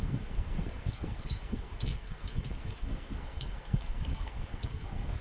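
Small plastic Lego pieces clicking and clattering against each other as they are handled, a quick string of light clicks from about a half to four and a half seconds in, over a steady low rumble.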